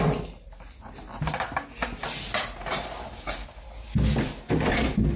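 Handling noise from a phone camera being moved and propped in place: rubbing and small knocks, with a heavier thump about four seconds in and a lighter one a second later.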